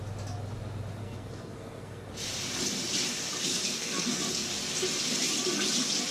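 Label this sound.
water tap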